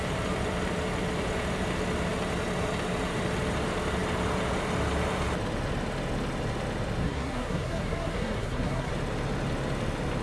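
Steady low hum of an idling vehicle engine over even outdoor background noise, with no sudden events; the sound turns slightly duller about five and a half seconds in.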